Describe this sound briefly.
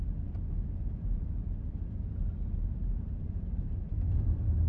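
Steady low rumble of road and engine noise inside a car's cabin while the car drives slowly, with a few faint ticks.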